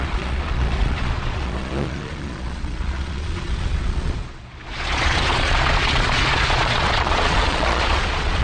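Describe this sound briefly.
Pickup truck driving slowly on a rough dirt track: a steady low engine rumble with wind rushing over the microphone.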